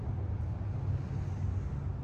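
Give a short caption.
Steady city street traffic: cars and their engines running past in a continuous wash of noise, with a low rumble underneath.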